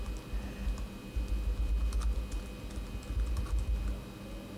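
Keystrokes on a Lenovo ThinkPad T460s laptop keyboard: a run of light, irregular key clicks as a command is typed.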